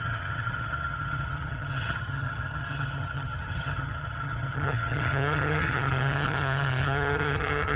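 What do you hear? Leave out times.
Snowmobile engine running under way, heard from the rider's seat.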